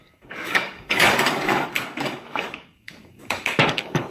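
New snare drum head being fitted over the wooden drum shell: its hoop scrapes and rubs against the shell edge, with a quick run of sharp clicks and knocks near the end.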